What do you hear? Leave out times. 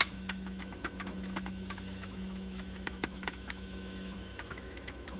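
Scattered light clicks and taps of 3D-printer parts being handled and fitted together by hand (steel guide rods, printed plastic blocks, aluminium frame).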